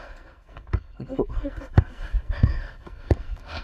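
Sharp thumps about once a second, coming a little quicker near the end, from a basketball bouncing and a player's feet on concrete. Close breathing is picked up on a clip-on lavalier mic.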